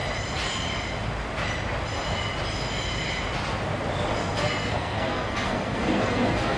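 Electric train approaching along a curved track, its rumble slowly growing louder, with repeated short high-pitched metallic squeals from its wheels.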